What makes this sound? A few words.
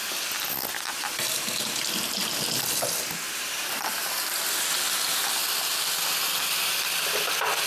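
frying meat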